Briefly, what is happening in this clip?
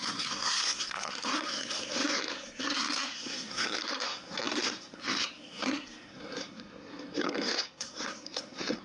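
Hard ice being bitten and chewed, heard close to the mouth: a dense, irregular run of sharp crunches with a few brief pauses.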